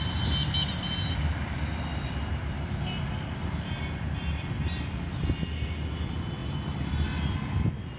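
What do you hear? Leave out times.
Steady rumble of city traffic with scattered faint horn toots.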